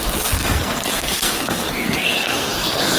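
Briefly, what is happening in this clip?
Footsteps of several people walking on a loose sandy dirt path strewn with twigs: irregular crunches and the odd snap of a stick.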